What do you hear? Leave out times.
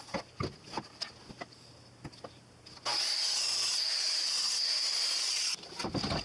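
A Bosch miter saw crosscutting maple boards: the motor runs in three bursts, the first short.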